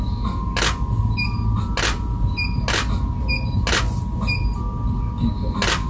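Camera shutter firing five single shots, roughly one a second, with a longer gap before the last, and faint short beeps between the shots.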